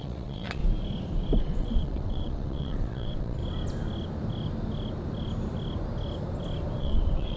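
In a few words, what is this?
insect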